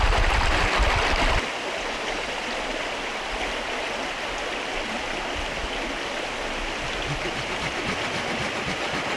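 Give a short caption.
Leatherman multitool knife blade carving a notch into a grand fir stick: repeated short cutting and scraping strokes on the wood over a steady rushing background.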